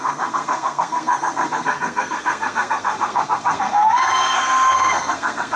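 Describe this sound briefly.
Model steam locomotive sound from a LokSound 5 micro DCC decoder through a small sugarcube speaker in a Model Rail USA tank: rapid, even exhaust chuffs.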